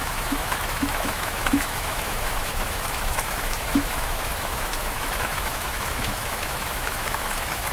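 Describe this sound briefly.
Steady rain falling on several kinds of surfaces, with a few sharper single taps from individual drops.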